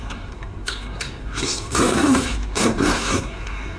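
Close-miked eating of skewered seafood in sauce: a few sharp wet chewing clicks, then two louder slurps about two and three seconds in.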